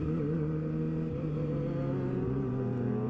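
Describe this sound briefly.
Kawasaki ZX-6R 636's inline-four engine and exhaust heard from the rider's seat at low road speed. The revs climb and fall with the throttle.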